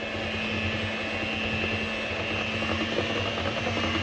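Electric hand mixer running at a steady speed, its beaters whisking cake batter in a plastic bowl: an even whir with a constant hum.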